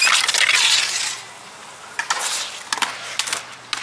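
Skateboard wheels rolling on concrete with a quick cluster of clacks in the first second or so, then three or four separate sharp clacks of the board hitting the concrete.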